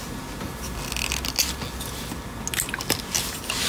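Plastic pens being handled on a tabletop: a few small clicks and taps, the sharpest about one and a half seconds in, with a soft scuff just before it.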